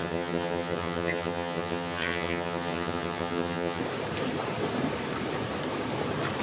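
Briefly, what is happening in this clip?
Shallow muddy stream running with a steady rush of flowing water.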